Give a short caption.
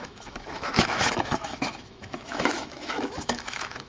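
Cardboard trading-card box handled by hands in nitrile gloves: taps and knocks.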